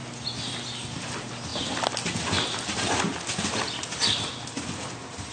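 A horse's hoofbeats on soft arena footing, an uneven series of dull thuds that is thickest in the middle. Brief high bird chirps come now and then.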